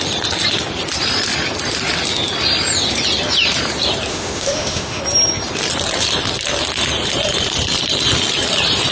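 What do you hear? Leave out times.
Small birds chirping and calling at intervals, with a few short high whistled notes, over a faint steady hiss.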